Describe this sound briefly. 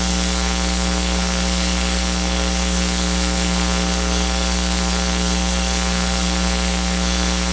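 Steady electrical mains hum and buzz with many evenly spaced overtones over a faint hiss, unchanging.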